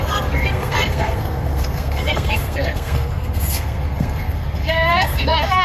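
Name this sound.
voices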